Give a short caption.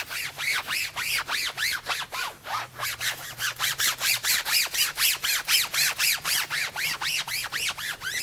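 Foam applicator rubbed quickly back and forth over a vinyl convertible top as black-top gel is worked in.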